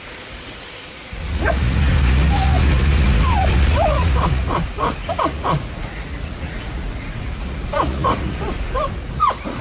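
A string of short, high squeaks and chirps from a small animal, many in quick succession from about three and a half seconds in, over a low rumble that swells for a few seconds early on.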